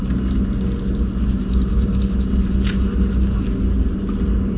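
Powdered egg cure shaken from its container and sprinkled over a tray of salmon eggs: a soft patter of granules with scattered light ticks, over a steady low hum.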